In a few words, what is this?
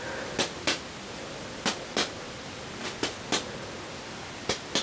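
finger tapping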